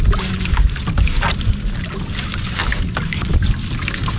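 Wet nylon fishing net hauled in by hand over the side of a small wooden outrigger boat: scattered small splashes, drips and rustling clicks, over a steady low rumble of wind on the microphone.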